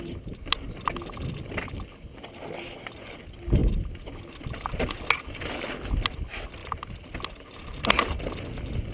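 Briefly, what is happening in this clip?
Mountain bike riding down a rocky dirt and slickrock trail.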